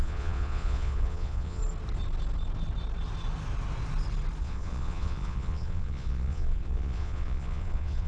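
Steady engine drone and road noise inside the cab of a moving van cruising in highway traffic, a low even rumble with no sharp events.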